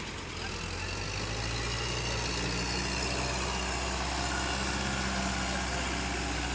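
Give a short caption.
Sonalika tractor's diesel engine working hard under load as it drags a loaded trolley through deep mud.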